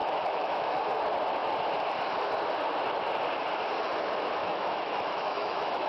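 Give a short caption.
Passenger train coaches rolling past close by, a loud steady rumble of wheels on rail.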